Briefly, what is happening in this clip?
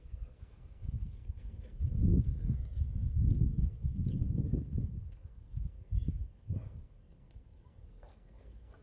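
Swimming-pool water sloshing and splashing as a dog wades on the pool step and a man walks into the water.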